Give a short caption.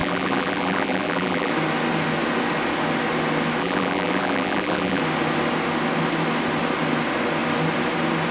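Okuma Howa 2SP-V5 CNC vertical turning lathe running with its spindle turning an empty 15-inch three-jaw chuck: a steady machine hum and hiss with a few constant whining tones.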